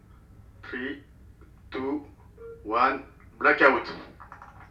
Soundscapes > Indoors
Blackout Announcement – Saint-Nazaire Shipyard Field recording captured at the port of Saint-Nazaire, France, during the scheduled “blackout” at a cruise-ship construction site. Recorded on a Zoom H5 with the XY stereo capsule. Subtle reverb from the metal structures gives the voice a haunting, resonant quality. Use this sound for: industrial scenes, documentary moments, shipyard atmospheres, or any project needing the texture of a live announcement in a large acoustic space.